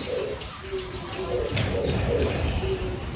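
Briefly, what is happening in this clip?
Birds: a low cooing call repeated in short phrases, with quick high chirps over it.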